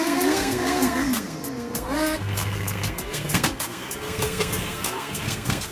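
A sport bike's engine revving hard during a burnout, its pitch rising and falling. Then a car's engine is held at high revs for a burnout, with a sharp crack about three and a half seconds in.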